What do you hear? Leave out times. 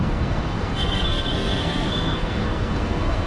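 Steady rumble of road vehicles.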